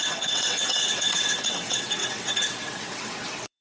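The magnetic stir bar in a glass beaker of water on a Stir-Plate 3000 clinking and rattling irregularly against the glass. It is losing its coupling with the magnet at a low speed setting, the stability problem of this stirrer at slow speeds. The sound cuts off suddenly near the end.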